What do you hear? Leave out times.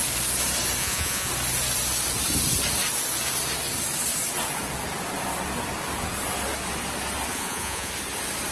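Pressure washer wand blasting a high-pressure water jet against the walls and tank of a septic pit: a steady, loud hiss of spray.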